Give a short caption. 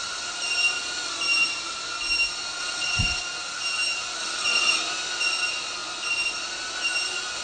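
Emax Babyhawk-R micro brushless quadcopter hovering with a high, wavering propeller whine. Over it, short beeps repeat evenly.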